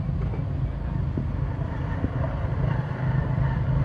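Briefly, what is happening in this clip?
An engine running steadily, heard as a low, even hum.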